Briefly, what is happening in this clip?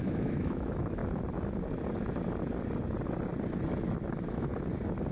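Motorbike riding along a road: a steady engine and wind rumble on the microphone.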